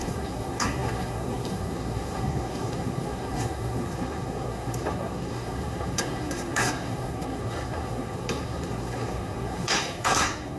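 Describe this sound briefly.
Doughnuts frying in hot oil with a steady sizzle.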